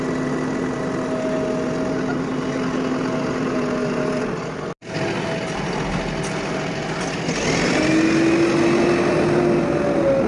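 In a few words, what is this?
diesel engine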